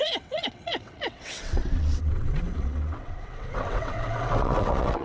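A quick run of six or so short, falling chirps, then, heard from on the bike, a home-built hybrid dirt bike pulling away: a low drone that climbs in pitch under heavy wind rumble, cutting off suddenly near the end.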